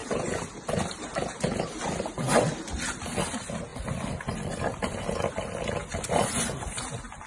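Several French bulldogs playing face to face, making a string of short, irregular grunts and growls.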